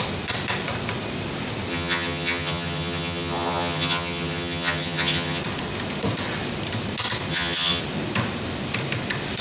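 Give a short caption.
Typing on a computer keyboard: irregular keystroke clicks, some single and some in quick runs, over a faint steady room hiss.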